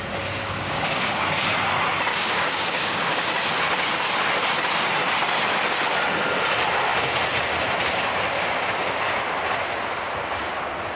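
HOT7000-series diesel limited express running through a station at speed. Its wheels clack in a steady rhythm over the rail joints, swelling about a second in and fading toward the end as the train passes.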